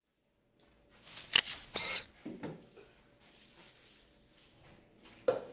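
Containers and fridge parts being handled at a refrigerator: a few sharp clicks and clinks about one and a half to two seconds in, a duller knock just after, and another sharp knock near the end, as of a fridge door or shelf being bumped.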